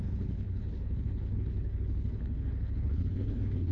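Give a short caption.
Adventure motorcycle engine running while being ridden off-road, the revs rising and falling several times, with clatter from the bike.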